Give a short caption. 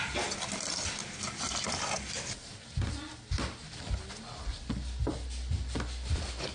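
Rustling and knocking from handling a cardboard box and folding a fabric tree skirt into a plastic storage bin, with several sharp knocks.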